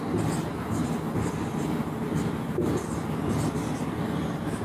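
Marker pen writing on a whiteboard: faint scratching strokes, with a short light tap near three seconds in.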